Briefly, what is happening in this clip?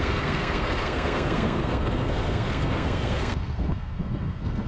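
Loud, steady wind rush on a cyclist's camera microphone while riding in traffic, mixed with the engine and tyre noise of a truck alongside.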